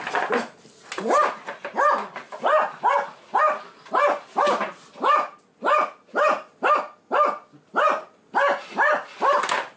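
Small white dog barking over and over in short, quick barks, about three a second, while it plays with a pink plastic bowl.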